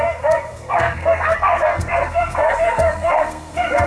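Laika hunting dogs barking rapidly and without pause, several barks a second, baying a bear that has taken cover in a dense thicket.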